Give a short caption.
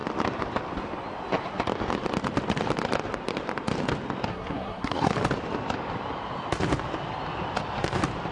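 An aerial fireworks display with shells bursting one after another in many sharp bangs and crackles. Several louder bangs stand out at intervals.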